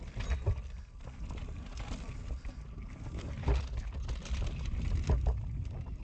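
Full-suspension carbon enduro mountain bike ridden fast down rooty, rocky singletrack: steady tyre and wind rumble with a clatter of knocks as the bike hits rocks and roots, the hardest knocks about half a second in, and around three and a half and five and a half seconds in.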